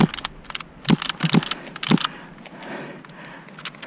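Sharp cracks and clicks from an airsoft skirmish: about a dozen in the first two and a half seconds, four of them loud, then a few faint ticks near the end.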